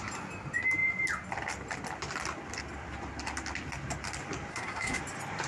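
Light plastic clicking and tapping as small plastic cups are handled and fitted into the holes of a plastic bucket lid, irregular and faint. About half a second in, a short whistle holds one pitch for half a second, then drops.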